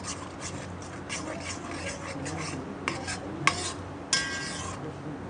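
Metal spoon stirring a thick soup in a stainless steel pot, scraping around the pot with a few sharp ringing clinks against its side, the loudest between three and four and a half seconds in.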